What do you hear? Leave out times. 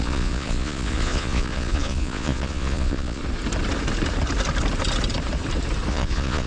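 Hardtail mountain bike riding fast down a dirt downhill trail: wind rushing over the helmet or action-camera microphone and a low tyre rumble, with a constant run of rattling clicks and knocks from the bike.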